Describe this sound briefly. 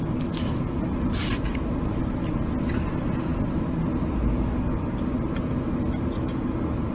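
A steady low hum, with a few faint scratches and light taps from a soldering iron tip working on the pins of a printed circuit board.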